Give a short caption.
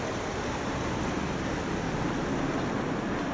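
Steady rush of road traffic from cars passing close by on a street.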